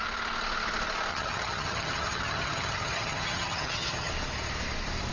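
Old tow truck's engine idling steadily, its note stepping up a little near the end.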